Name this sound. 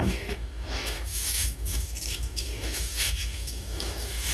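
hand rubbing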